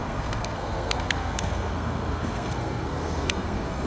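Steady outdoor background noise with a low rumble, like distant road traffic, with about seven light, sharp clicks scattered irregularly through it.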